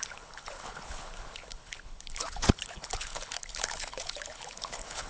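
Lake water splashing and trickling in small, irregular splashes, with one sharper knock about two and a half seconds in.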